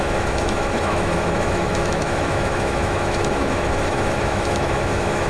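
Steady background hum of a running fan or machine, with a few faint computer mouse clicks.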